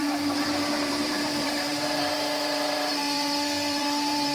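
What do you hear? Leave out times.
CNC router running as its spindle-mounted bit engraves lines into MDF, a steady machine whine made of several held tones.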